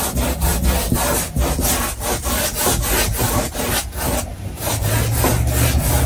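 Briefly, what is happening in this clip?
Paintbrush rubbing and scrubbing paint across a large canvas in quick repeated strokes.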